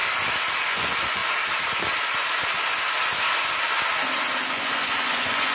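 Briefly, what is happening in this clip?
Air plasma cutter torch cutting through a 10 mm steel bar.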